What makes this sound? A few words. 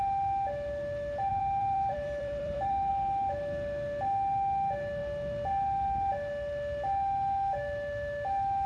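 crossing alarm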